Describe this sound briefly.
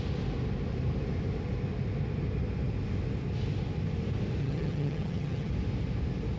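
A steady low engine rumble, like a motor vehicle running.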